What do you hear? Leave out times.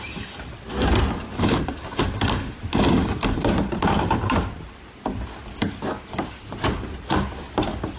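Irregular knocks, thunks and scrapes of hard plastic being handled: the black screw cap of an IBC tote is twisted off and set down, and a garden hose is fed into the tote's opening, rubbing against the plastic tank and its steel cage.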